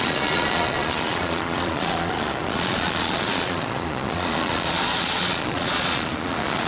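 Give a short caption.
Paint rollers on long extension poles rolling back and forth across a ceiling: a repeated rubbing swish over a steady background noise, swelling louder now and then.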